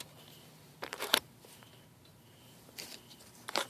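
Clicks and clatter of a laptop hard drive in its metal caddy being handled and fitted into the drive bay on the laptop's underside: two short clusters of sharp clicks, one about a second in and one near the end.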